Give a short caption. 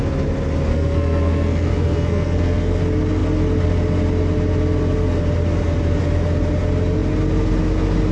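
John Deere road grader's diesel engine running steadily under way, heard from inside the cab: a deep drone with a whine that drifts slowly in pitch.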